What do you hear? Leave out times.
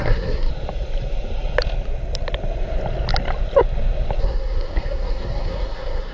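Muffled underwater sound picked up by a camera in its waterproof housing: water rushing and gurgling with a deep rumble, broken by scattered sharp clicks and knocks.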